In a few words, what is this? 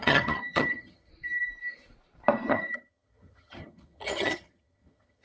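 microwave oven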